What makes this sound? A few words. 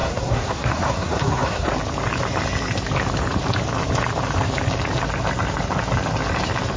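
boiling stew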